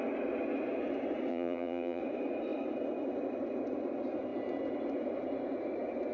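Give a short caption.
Lionel O-gauge model train rolling steadily past, a continuous rumble of its wheels and running gear on the track.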